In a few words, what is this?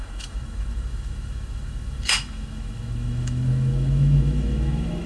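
beer can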